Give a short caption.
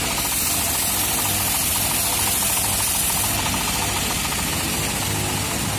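A homemade bandsaw mill runs steadily with a loud machine drone.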